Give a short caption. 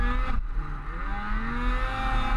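Turbocharged Ski-Doo 850 two-stroke twin snowmobile engine running under load in deep powder, its pitch rising and falling again and again as the throttle is worked.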